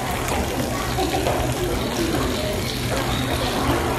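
Steady rushing hiss of outdoor background noise, with faint distant voices of people talking.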